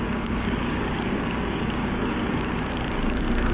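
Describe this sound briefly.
Steady hum of room noise.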